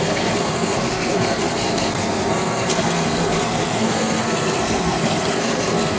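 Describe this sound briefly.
50 W fiber laser marking machine cutting 1 mm stainless steel.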